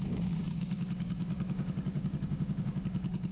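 Engine of an RC scale warbird model idling steadily on the ground before take-off, with an even, lumpy pulsing beat.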